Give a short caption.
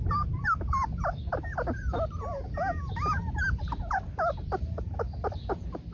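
Young golden retriever puppies whimpering and squeaking: many short, high cries in quick succession.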